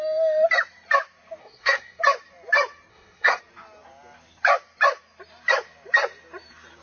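A dog barking repeatedly, with about a dozen sharp barks that often come in pairs about half a second apart. There is a drawn-out whine in the first second and a wavering whine around the middle.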